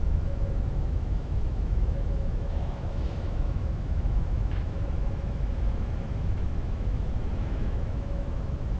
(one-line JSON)
{"title": "inner yard window, Piazza Cornelia Romana, Trieste, Italy - creaky window", "date": "2013-09-06 19:00:00", "description": "friday evening, sea gulls, flies ...", "latitude": "45.65", "longitude": "13.77", "altitude": "24", "timezone": "Europe/Rome"}